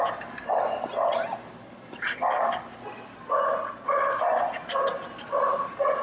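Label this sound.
dog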